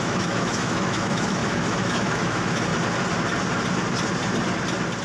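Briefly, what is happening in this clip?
Heavy machinery at a mobile iron-ore crushing and washing plant running steadily, a dense clattering rumble of engines, conveyors and screening rock.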